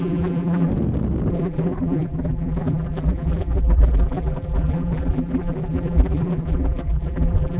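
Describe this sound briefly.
Loud, steady rush of freefall wind blasting across a skydiver's camera microphone at terminal speed.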